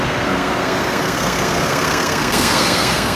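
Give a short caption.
Road traffic noise: a steady wash of passing vehicles.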